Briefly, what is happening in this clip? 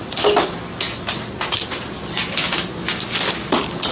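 Scattered small clicks and taps at an irregular pace.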